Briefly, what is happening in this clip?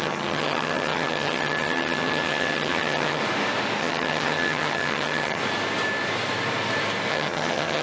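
Airbus A320's IAE V2500 turbofan engines running at idle thrust: a steady loud rushing noise with a faint high whine.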